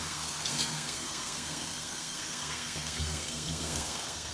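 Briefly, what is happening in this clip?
Shower spray falling into a fiberglass tub.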